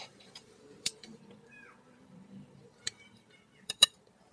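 Serrated knife cutting through a baked pie crust: faint crackling of the pastry, with a few sharp clicks of the blade knocking, the loudest two close together about three and a half seconds in.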